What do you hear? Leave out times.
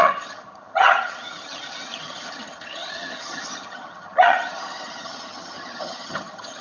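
Border collie barking.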